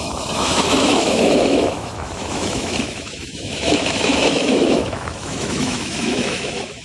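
Snowboard sliding and carving over packed, chopped-up snow: a scraping rush that swells and fades every couple of seconds, with wind buffeting the microphone.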